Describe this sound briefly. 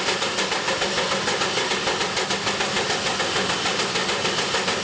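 Steam traction engine running while standing still, its exhaust chuffing in a steady, even beat over a continuous hiss of steam.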